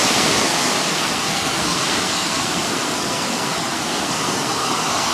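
Sea surf: waves breaking and washing up the shore, a steady rushing noise.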